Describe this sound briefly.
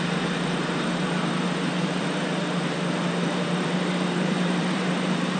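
A steady low hum under an even background hiss, unchanging throughout.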